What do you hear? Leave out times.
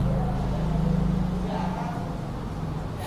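A steady low hum fills a pause in the talk.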